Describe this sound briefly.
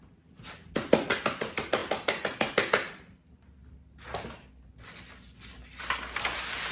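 Gloved hands rubbing dampened black powder across a granulating screen.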